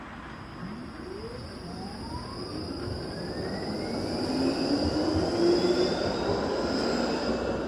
Sound effects > Vehicles
Tram sound
Tram arrival and departure sequences including door chimes and wheel squeal. Wet city acoustics with light rain and passing cars. Recorded at Sammonaukio (17:00-18:00) using iPhone 15 Pro onboard mics. No post-processing applied.